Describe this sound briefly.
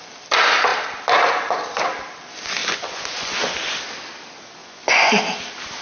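Sheets of paper rustling and crackling as they are handled, in irregular bursts, with a few sudden louder noises.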